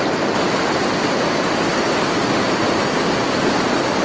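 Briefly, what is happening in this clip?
Outdoor nature ambience: insects trill steadily at a high pitch, and a river rushes beneath them.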